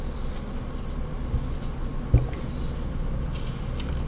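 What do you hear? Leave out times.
Mechanical pencil scratching guide lines onto a basswood carving blank in short, faint strokes.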